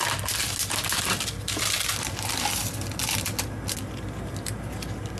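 Plastic packaging being handled and crinkled: a dense run of crackles that thins out about three and a half seconds in to a few scattered clicks, over a faint steady low hum.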